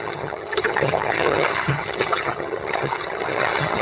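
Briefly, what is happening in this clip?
Choppy sea water splashing and rushing against a sea kayak's hull, in uneven surges as the waves pass under the boat.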